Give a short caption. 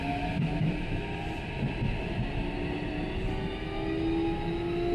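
Inside a Keikyu 1500-series train under power, its Mitsubishi IGBT-VVVF inverter and traction motors whining in several tones that rise steadily as the train picks up speed. Under this is a running rumble.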